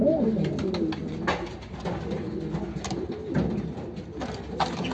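Several domestic pigeons cooing. Their low, wavering coos overlap, and a few sharp taps are mixed in.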